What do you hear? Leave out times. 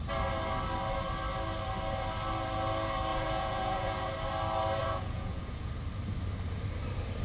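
Freight locomotive's air horn.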